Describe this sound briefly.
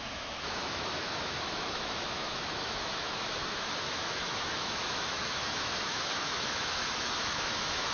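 Ramona Falls, a tall waterfall cascading down a mossy rock face, rushing steadily.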